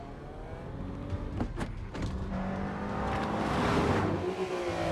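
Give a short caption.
Vehicle engines revving in a street chase, their pitch gliding up and down.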